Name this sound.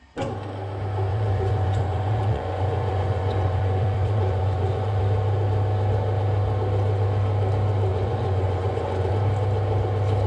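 metal lathe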